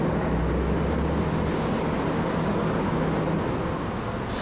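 A New York City subway train standing at an elevated station, giving off a steady rushing noise with a low hum that stops about three and a half seconds in. A short, sharp hiss comes just before the end.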